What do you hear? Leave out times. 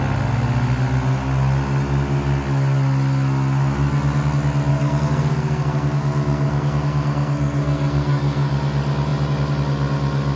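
Sport ATV engine held at high revs while the quad spins donuts, burning its rear tyres. The engine note holds steady for most of the time.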